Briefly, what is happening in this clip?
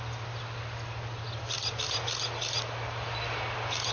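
A diesel locomotive running light on the distant line, its engine a steady low drone.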